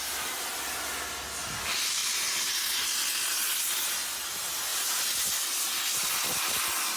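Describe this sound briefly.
LNER A3 Pacific 60103 Flying Scotsman drawing slowly into a platform with its cylinder drain cocks open.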